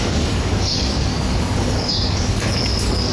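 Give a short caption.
A small bird chirping over and over.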